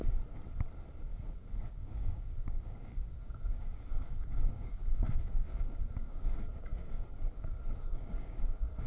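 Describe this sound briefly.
Wind buffeting the microphone with an uneven low rumble, over scattered light clicks and scrapes from cross-country skis and poles on a groomed trail.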